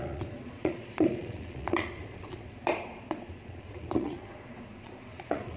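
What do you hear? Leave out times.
A metal spoon clinking against a stainless steel bowl while stirring thick dosa batter.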